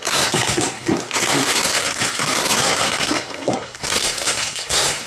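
Plastic packaging pouch crinkling and rustling in irregular bursts as it is opened and handled by hand.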